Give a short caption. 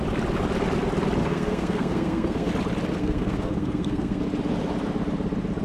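Outboard motor running steadily as the jon boat travels across the water, with wind noise on the microphone.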